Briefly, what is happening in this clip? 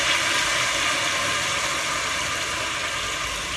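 Red wine poured into a hot stainless steel pot over a browning veal roast, sizzling and hissing as it hits the hot metal.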